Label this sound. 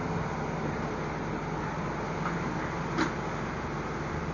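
background noise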